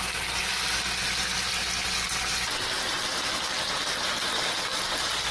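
Chicken thighs sizzling steadily in hot oil as they sear in a frying pan.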